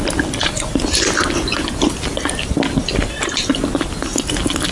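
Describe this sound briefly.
A person eating khichdi by hand and chewing soft mouthfuls close to the microphone, with many small, irregular wet mouth clicks and smacks.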